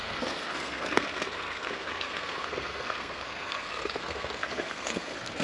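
Small stream flowing and trickling steadily, with a sharp click about a second in.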